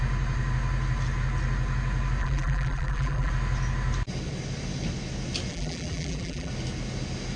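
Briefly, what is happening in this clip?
1996 bucket truck's engine running steadily.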